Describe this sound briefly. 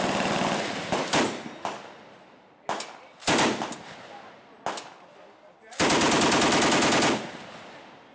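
Browning Automatic Rifle firing full-auto from the shoulder.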